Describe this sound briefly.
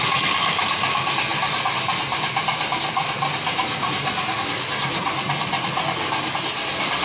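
Model railway locomotive 6201 Princess Elizabeth running steadily round the track, the piston unit in its tender making a fast, even chopping noise over the motor and the wheels on the rails.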